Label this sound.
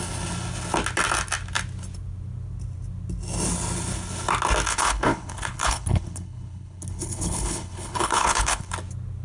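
kinetic sand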